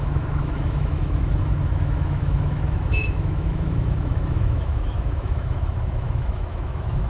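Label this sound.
tractor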